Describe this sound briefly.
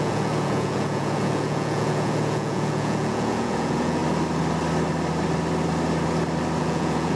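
Light single-engine aircraft's piston engine and propeller droning steadily, heard from inside the cockpit.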